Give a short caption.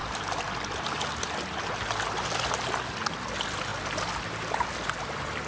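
Steady running, trickling water, with scattered small splashes at the pond's edge.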